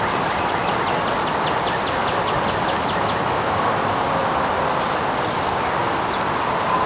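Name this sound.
animal calls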